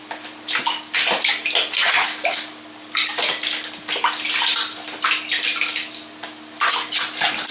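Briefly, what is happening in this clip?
Water splashing and sloshing in a small plastic tub as a ferret is washed by hand, in irregular splashes that come thick and fast for most of the time.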